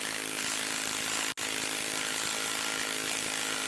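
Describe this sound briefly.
DeWalt DCF894 20V brushless cordless impact wrench hammering steadily as it drives a 5/8 by 8-inch lag bolt into a log, working hard under the heavy load.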